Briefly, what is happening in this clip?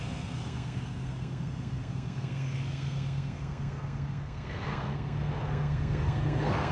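Jet airliner engines running loud on and near the runway, a dense rushing noise over a steady low drone.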